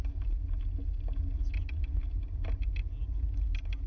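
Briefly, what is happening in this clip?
Wind rumbling steadily on the microphone of a camera mounted on a moving bicycle, with frequent small clicks and rattles as the bike rolls along the road.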